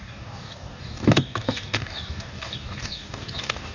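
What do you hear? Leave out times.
Birds chirping steadily in the background while a fish is worked out of a cast net by hand.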